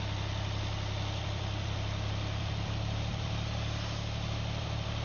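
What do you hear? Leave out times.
Tractor engine running steadily while it drives a hydraulic in-row weeder cutting weeds and soil between grapevines.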